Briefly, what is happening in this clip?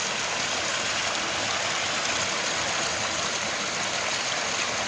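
Steady hiss of rushing water.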